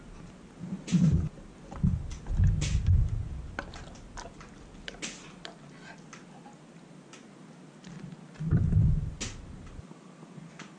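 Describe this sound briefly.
Dishing-up clatter: a serving spoon scraping and tapping as rice is scooped from a frying pan onto a ceramic plate and ribs in sauce are spooned from a pot, with scattered clicks of metal on crockery and a few dull thumps.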